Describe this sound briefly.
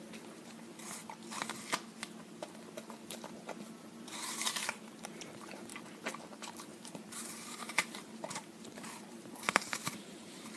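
A dog biting and chewing an apple held out in a person's hand.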